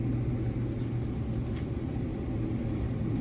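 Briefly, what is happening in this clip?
Cabin noise inside a Boeing 777 rolling on the runway: a steady low jet-engine drone with a rumble.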